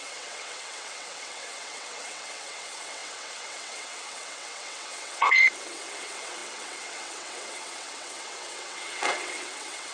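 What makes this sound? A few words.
room tone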